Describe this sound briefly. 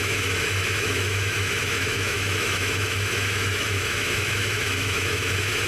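Van's RV-9A light single-engine propeller plane in cruise flight: steady engine and propeller drone mixed with rushing airflow on the outside of the plane, unchanging throughout.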